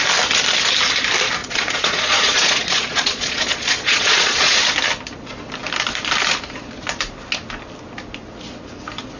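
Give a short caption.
Paper wrapping of a store-bought puff pastry package crinkling and rustling as it is opened and the pastry is pulled out.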